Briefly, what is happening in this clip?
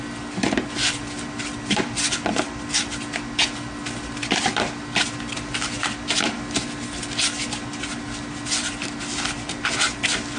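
Hands working strips of raw steak around a plastic bowl of dry seasoning.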